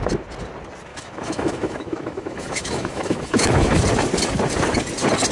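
Handling noises of a steering wheel being fitted onto the top of a freshly rebuilt Fordson Dexta steering column: small clicks at first, then a busier run of light knocks, scrapes and rustling from a little past halfway.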